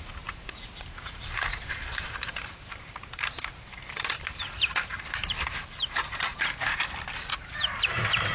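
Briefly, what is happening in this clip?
Chickens clucking, with fast runs of short, high, falling chirps. Scattered sharp clicks and taps come from hands working rubber bands and string on a plastic water jug.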